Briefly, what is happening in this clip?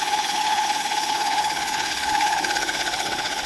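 Drill press boring a deep hole down into a block of carved wood, its motor running with a steady whine.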